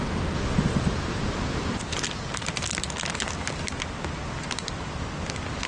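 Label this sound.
crinkling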